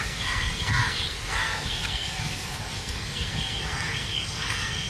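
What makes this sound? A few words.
crow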